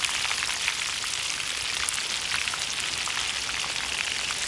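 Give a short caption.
Chicken legs frying in hot oil: a steady sizzle with fine crackling.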